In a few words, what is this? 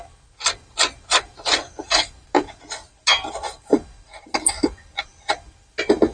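wrench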